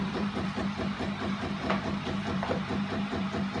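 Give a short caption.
Home-built flapping-wing magnet mechanism with a spinning flywheel, driven by an electric motor, running with a fast, even mechanical beat of knocks from its linkages.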